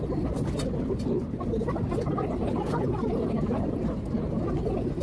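Busy restaurant background: a steady murmur of indistinct diners' voices and room noise, with a few light clicks about a second in.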